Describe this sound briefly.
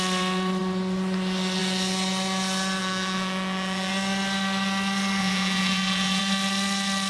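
Radio-controlled nitro model boat's glow-fuel engine running steadily as the boat speeds across the water, a loud buzzing whine that holds one pitch throughout.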